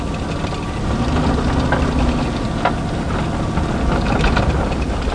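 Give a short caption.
Chevy pickup driving over a bumpy back road, heard from inside the cab.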